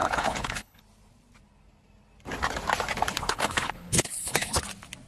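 Plastic drink bottles being crushed under a slowly rolling car tyre: two bouts of dense crunching and crackling, each about a second long and about three seconds apart, followed by a few sharp cracks.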